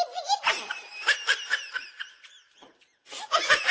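High-pitched laughter in quick, repeated bursts. It dies away about two and a half seconds in and starts again near the end.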